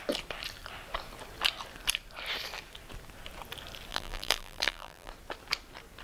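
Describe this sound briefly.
Close-miked eating: a person biting and chewing meat off a bone, with many short, sharp mouth clicks at an irregular pace.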